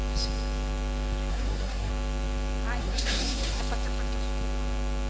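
Steady electrical mains hum from the PA sound system, a constant low buzz with many overtones, with a faint brief murmur of voices about three seconds in.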